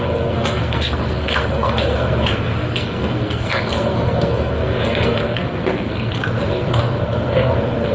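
Eating sounds: soft chewing and small wet mouth clicks, scattered irregularly, over a steady low hum.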